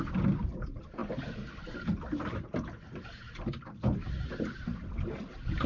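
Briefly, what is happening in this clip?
Water slapping against the hull of a small boat drifting at sea, with irregular knocks and clicks from gear on board.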